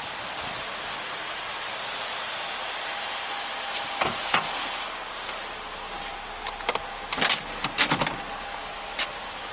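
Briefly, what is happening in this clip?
Mitsubishi Outlander 2.4 L MIVEC four-cylinder engine idling steadily.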